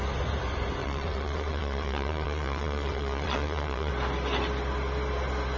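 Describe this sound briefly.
Heavy diesel engines of an excavator and a stuck dump truck running steadily: a continuous low drone with a steady, slightly wavering whine above it.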